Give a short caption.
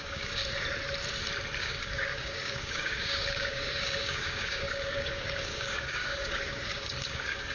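Fast river water rushing and splashing around a kayak being paddled, with low wind rumble on the microphone and a faint steady hum throughout.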